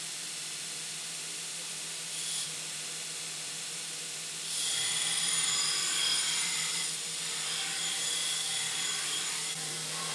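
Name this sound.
belt grinder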